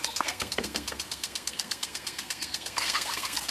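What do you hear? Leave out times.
Lawn sprinkler head spraying.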